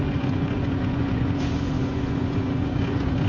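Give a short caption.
Engine of an MCW Metrobus double-decker bus running under way, heard on board as a steady drone whose pitch climbs slowly.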